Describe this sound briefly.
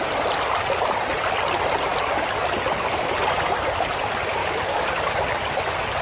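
Shallow river current running steadily over a riffle, a constant sound of flowing water.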